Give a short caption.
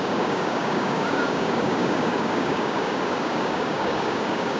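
Steady surf and wind noise on the microphone.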